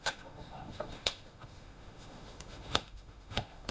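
Kitchen knife slicing a zucchini on a plate: a few sharp, irregular taps as the blade goes through and knocks the plate, the loudest about three seconds in.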